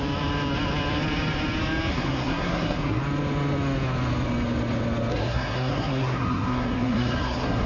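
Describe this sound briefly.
Vortex VLR 100 two-stroke kart engine at racing speed, its revs rising and falling over and over as it accelerates and lifts for corners. Other karts' engines run close by.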